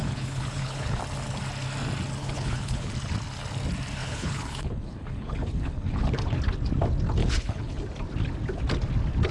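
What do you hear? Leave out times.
Jon boat's outboard motor running steadily while the boat trawls.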